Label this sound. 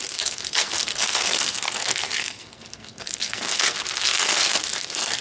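card pack wrapper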